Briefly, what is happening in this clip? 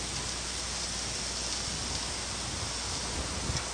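Pork loin chops sizzling on a grill grate, a steady hiss, with a few faint clicks of metal tongs as the chops are handled.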